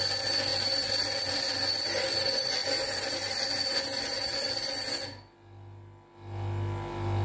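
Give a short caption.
Parkside PDOS 200 C2 bench grinder's wheel grinding a water pipe, with a high-pitched ringing screech of metal on the wheel.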